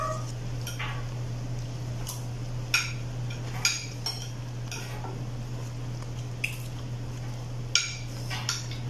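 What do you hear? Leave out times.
A metal spoon scraping and clinking against a large stainless-steel mixing bowl while stirring flour batter, in scattered sharp clicks.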